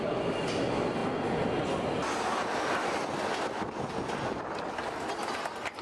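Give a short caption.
Subway station noise with background voices.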